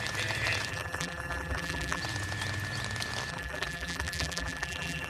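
Steady rain falling, an even hiss dotted with fine drop ticks, under a constant high-pitched whine.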